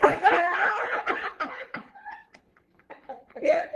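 A woman laughing loudly in two bouts: a long burst just after the start and a shorter one near the end.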